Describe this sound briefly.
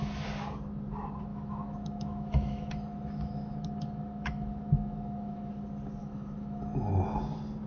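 Scattered mouse clicks over a steady electrical hum.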